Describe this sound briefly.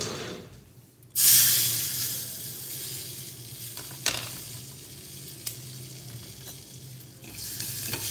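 Sizzling in a tiny stainless-steel pot of hot popcorn as a seasoning liquid is spooned in.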